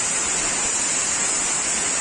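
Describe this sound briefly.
Resanta IPR-40 inverter plasma cutter cutting through a rusty steel angle: a loud, steady hiss of the compressed-air plasma arc with a high whine.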